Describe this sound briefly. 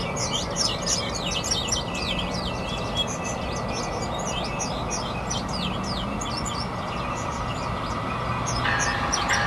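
A flock of small birds chirping busily, many quick short chirps overlapping without a break.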